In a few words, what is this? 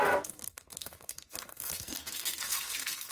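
plastic wrapper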